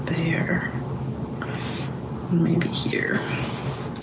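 A woman's voice murmuring quietly under her breath, in two short bits with a pause between.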